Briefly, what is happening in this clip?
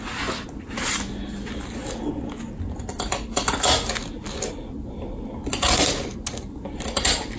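A knife chipping and shaving a block of clear ice by hand.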